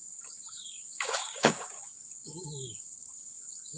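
A bird repeating a short falling chirp every second or two over a steady high-pitched insect drone. A brief rustle ending in one sharp click comes about one and a half seconds in and is the loudest sound.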